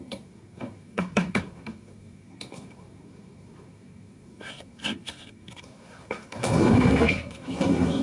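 Light clicks and knocks of metal parts, then, about six and a half seconds in, a second or two of faint rumbling, scraping noise: the homemade table saw's rip fence sliding along its linear rail.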